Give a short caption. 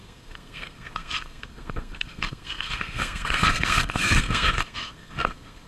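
Heavy panting breath of a climber on a ladder, with knocks and scrapes of hands and boots on the rungs and rock.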